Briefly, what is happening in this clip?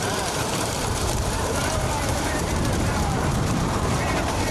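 Racing bullock carts passing close.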